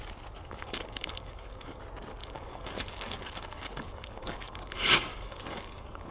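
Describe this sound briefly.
A firework set off in a can sputters and crackles as it burns.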